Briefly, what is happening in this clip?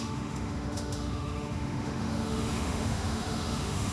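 Factory machinery, most likely the aluminium die-casting machine, running with a steady hum and low rumble.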